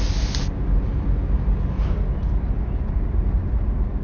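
Car engine idling: a steady low rumble heard from inside the cabin.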